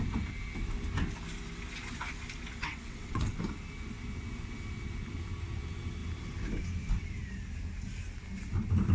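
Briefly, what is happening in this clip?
Dennis Elite 6 refuse truck's diesel engine running while its Terberg TA-DE bin lift tips wheelie bins.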